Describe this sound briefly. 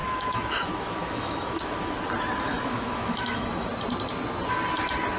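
Computer mouse clicking a dozen or so times at irregular intervals, many clicks in quick pairs, over a faint steady whine.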